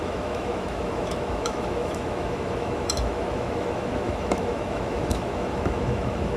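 A few sharp light clicks at irregular intervals, from long acrylic nails tapping against a ceramic mug and its silicone stretch lid as the lid is worked over the rim, over a steady background hum.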